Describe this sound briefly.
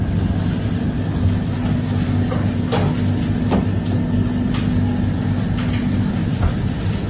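Steady mechanical drone with a low hum, the background noise of a working kitchen, broken by a few light knocks and clinks.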